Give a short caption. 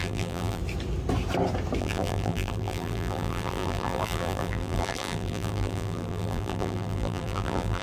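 A small cardboard box being opened and handled, its contents shifted about inside: quiet rustling.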